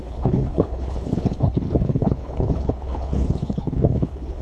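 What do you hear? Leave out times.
Oars of an inflatable boat being rowed: irregular knocks and watery splashes, over a steady low wind rumble on the microphone.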